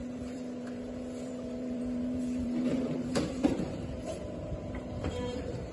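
Hydraulic plastic injection moulding machine running through its cycle: a steady hum from the hydraulic pump under load, which shifts about two and a half seconds in, with two sharp knocks just after as the cycle moves to its next stage.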